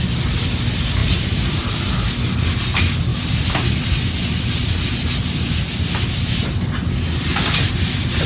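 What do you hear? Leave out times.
Felt whiteboard eraser rubbing across a whiteboard in repeated wiping strokes, faint and steady.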